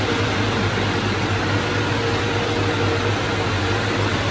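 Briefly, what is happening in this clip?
Diesel engine of heavy earthmoving equipment running steadily, a constant low drone under a steady hiss.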